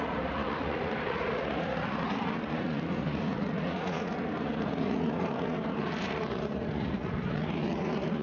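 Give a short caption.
F-35A Lightning II's F135 turbofan engine at high power as the jet climbs away: a loud, steady jet noise.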